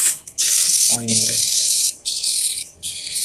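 Nestling songbird begging for food: a run of short, hissy, high-pitched calls, about half a dozen bursts, as it is being hand-fed.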